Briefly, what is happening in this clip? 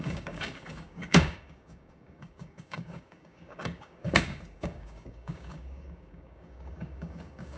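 Plastic engine-bay cowl trim and its rubber seal being handled and pressed back into place by hand: irregular sharp plastic clicks and knocks, a few louder snaps among them, with rustling in between.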